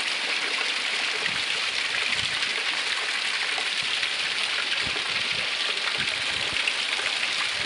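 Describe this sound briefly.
Heavy rain pouring steadily onto a flooded stone-paved street, a dense even hiss of drops on stone and standing water.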